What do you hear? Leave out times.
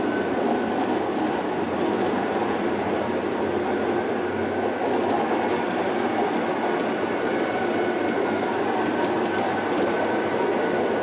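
InterCity 125 high-speed train passing slowly.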